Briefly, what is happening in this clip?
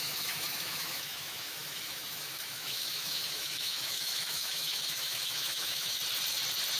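Hot oil sizzling in a steel pan as ginger, onions and tomatoes fry.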